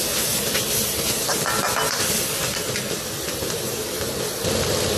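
Shredded chicken with onion and capsicum sizzling in an iron karahi while a steel ladle stirs it, scraping and clinking against the pan several times about one and a half to two seconds in.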